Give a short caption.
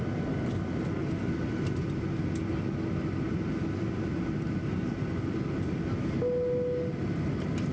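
Cabin noise inside a Boeing 737-800 taxiing slowly to the gate: a steady rumble with a steady hum from the CFM56-7B engines at idle.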